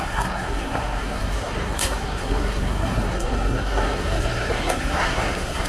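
City street ambience: a steady low rumble of traffic, with scattered faint clicks and one sharper click about one and a half seconds in.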